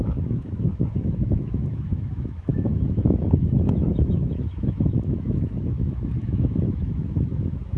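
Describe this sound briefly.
Wind buffeting the microphone.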